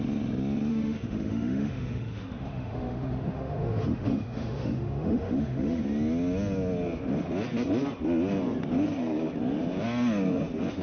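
Enduro dirt bike engine revving up and down over and over as the throttle is opened and closed, its pitch rising and falling.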